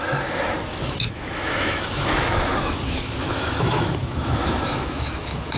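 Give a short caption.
Rustling and scuffling in straw as a young goat is held down for dosing, with several sharp clicks and knocks.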